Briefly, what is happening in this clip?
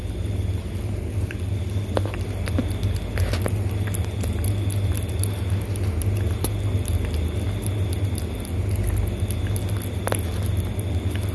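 A cat licking raw egg from a bowl: scattered faint wet clicks of its tongue, over a steady low rumble.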